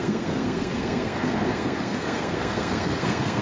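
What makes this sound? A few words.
freight train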